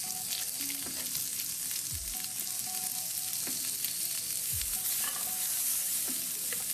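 Asparagus and vegetarian sausages frying in a pan: a steady sizzle with occasional light clicks.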